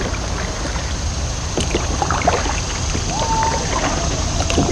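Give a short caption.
Kayak paddle strokes: the blade dipping and splashing in calm water, with drips and irregular small knocks.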